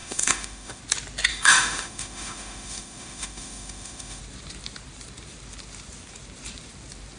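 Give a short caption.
Handling of a plastic toy compact case as soft modelling clay is pulled out of it.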